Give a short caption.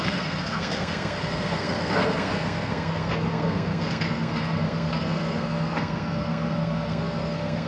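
Hitachi 350 demolition excavator on a Kiesel KMC 400 boom, its six-cylinder Isuzu diesel and hydraulics running with a steady drone and hum. Broken concrete clanks and crashes at irregular intervals as the grab works the rubble.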